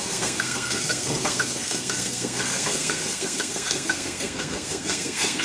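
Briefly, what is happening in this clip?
Milking parlour machinery running: a steady low hum and hiss from the milking system, with scattered clicks and clanks as milking clusters are handled and attached to cows' teats.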